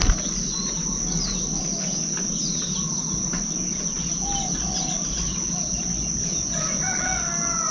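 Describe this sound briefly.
Chickens clucking and a rooster crowing, over a steady high-pitched insect drone.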